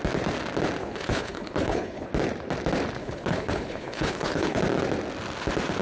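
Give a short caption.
Aerial fireworks going off in a continuous barrage.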